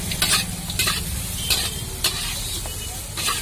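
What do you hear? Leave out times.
Steel spatula scraping and clacking against an iron kadhai in irregular strokes as sago pearls are stir-fried and tossed, over a steady sizzle.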